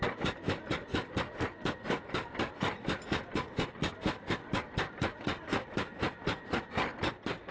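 Homemade mechanical power hammer pounding red-hot leaf-spring steel: rapid, even blows, about four to five a second, as the blade is drawn out under the ram.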